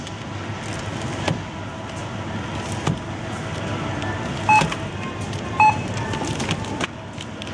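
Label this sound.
barcode scanner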